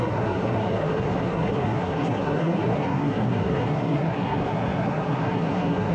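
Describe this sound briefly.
Steady running noise inside the cabin of an MTR South Island Line S-train car travelling between stations, with a constant low hum and whine from the running gear.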